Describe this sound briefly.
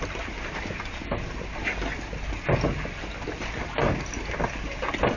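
Irregular sharp taps of spotted doves pecking at seed in a wooden feeder tray, over the steady trickle of a small garden fountain.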